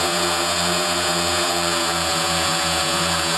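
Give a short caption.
Quadcopter's electric motors and propellers running steadily while it hovers, heard up close from a camera mounted on the craft: a loud, even whine with a hiss above it.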